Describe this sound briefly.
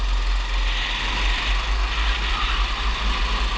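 Racing kart engine running hard, heard from a camera mounted on the kart, with heavy wind noise on the microphone; the engine note rises and falls several times as the kart brakes and accelerates through the corners.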